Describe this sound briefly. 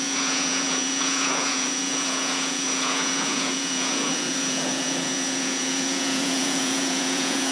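A 2200 PSI pressure washer kicks on suddenly and runs steadily, its pump motor humming with a high whine under the hiss of the water spray.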